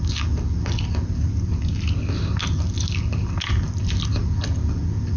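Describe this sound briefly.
A person chewing a mouthful of fried chicken close to the microphone, with irregular sharp mouth clicks and smacks scattered through, over a steady low hum.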